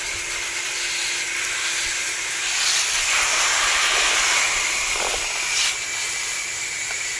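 Water spraying from a garden hose nozzle onto leafy plants. The spray grows louder for about two seconds in the middle, and there is a single sharp click about six seconds in.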